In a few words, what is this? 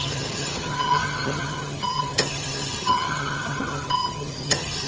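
patient monitor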